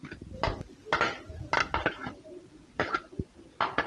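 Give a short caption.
A metal spoon knocking and scraping against a clear plastic container as chopped tomato, onion and green chilli are pushed out into a bowl of yogurt.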